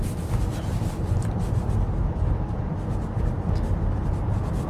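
Steady low road and tyre rumble inside the cabin of a Tesla Model Y electric car as it pulls away from a stop and drives on, with no engine sound.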